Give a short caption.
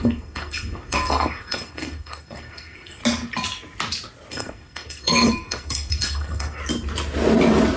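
Metal chopsticks and spoons clinking and scraping against ceramic bowls during a meal: a steady scatter of small clicks with a few sharper, briefly ringing clinks.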